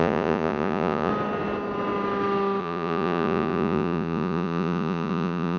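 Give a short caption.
FPV model aircraft's motor and propeller running steadily, heard from the onboard camera, with a pitch that drifts up and down as the throttle and airspeed change.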